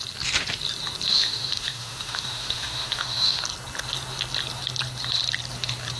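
A pug chewing sloppily: rapid, irregular wet smacking and clicking, with a louder smack roughly once a second, over a steady low hum.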